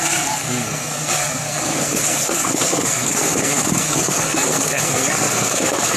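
JCB 4DX backhoe loader's diesel engine running as its tyres roll over a pile of full beer cans, crushing and bursting them. From about two seconds in comes a rapid, irregular series of sharp pops and crackles as the cans give way.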